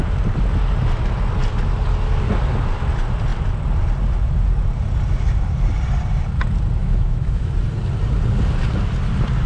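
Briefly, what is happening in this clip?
Wind buffeting the microphone of a camera carried on a moving bicycle: a steady low rumble, with street traffic mixed in and a few light clicks.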